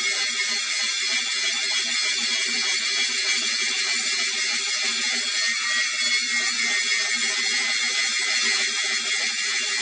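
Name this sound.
angle grinder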